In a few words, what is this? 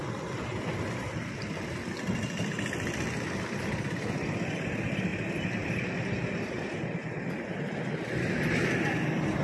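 truck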